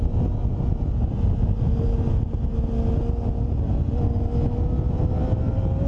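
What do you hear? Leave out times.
Wind rushing over an onboard camera microphone on a sport motorcycle at racing speed. Underneath it the engine is faintly audible, its pitch climbing in steps as the bike accelerates out of a corner.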